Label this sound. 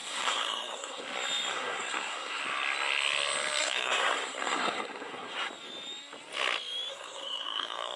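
RC helicopter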